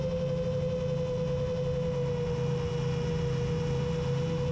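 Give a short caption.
TBS G2 quadcopter's TBS Endurance brushless motors spinning 7-inch props, running at steady cruise throttle with a high whine.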